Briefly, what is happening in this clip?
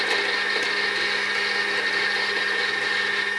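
Janome 2032 sewing machine's electric motor running flat out to wind a bobbin with the needle disengaged.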